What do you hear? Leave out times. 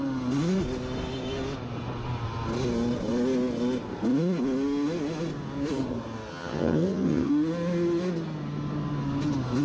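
Dirt bike engine being ridden hard, revving up and easing off over and over.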